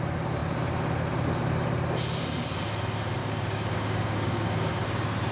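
A coach's engine idling with a steady low hum; about two seconds in, a steady hiss of compressed air starts and keeps going.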